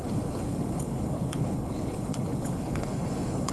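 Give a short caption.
Cats eating from plastic dishes, chewing and crunching dry kibble, with scattered sharp clicks of teeth on the pellets.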